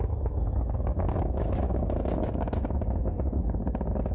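SpaceX Falcon 9 first stage's nine Merlin 1D engines heard from the ground as a loud, continuous deep rumble with crackling, the crackle thickest about one to three seconds in.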